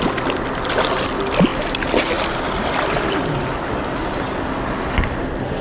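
Steady rush of river water flowing past, with a few short, sharp knocks or splashes, the strongest about one and a half seconds in.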